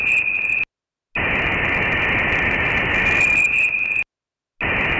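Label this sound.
radio static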